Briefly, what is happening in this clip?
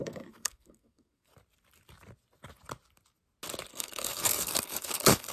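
A printed wrapper around a photocard binder being torn open and crinkled by hand, in several bursts with short pauses between them.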